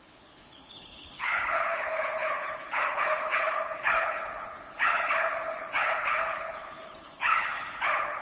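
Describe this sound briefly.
West Siberian laikas barking at bay on moose they have found, in runs of barks broken by short pauses.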